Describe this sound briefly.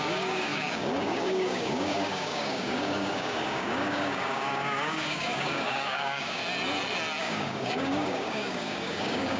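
Several racing motorcycles on a dirt track, their engines revving hard, the pitch climbing and falling again and again as they accelerate and shift, overlapping one another.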